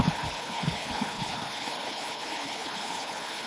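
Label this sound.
waterfall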